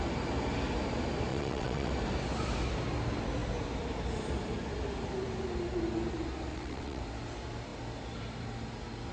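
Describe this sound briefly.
New York City subway train running through the station: a steady loud rumble of wheels on rails.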